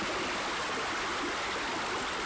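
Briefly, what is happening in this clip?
Steady rush of falling, splashing water from a pool water feature pouring into the pool.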